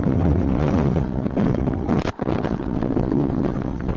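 Wind buffeting the microphone and sea water rushing and splashing over the deck of an ocean racing yacht in heavy weather, with a loud burst of spray about two seconds in.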